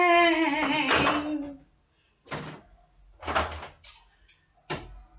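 A woman singing, holding the word "mantém" on a long note that sinks slowly and ends about one and a half seconds in. Then come three short knocks and a faint clatter as things are handled in an open refrigerator.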